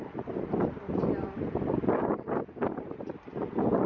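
Strong wind buffeting the camera microphone in uneven gusts, with muffled voices mixed in; it drops off suddenly at the end.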